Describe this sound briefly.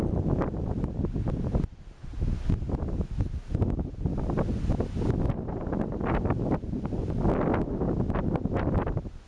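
Strong gusty wind buffeting the camera microphone with a loud, uneven low rumble.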